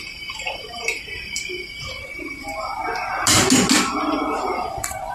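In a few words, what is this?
strainer on pot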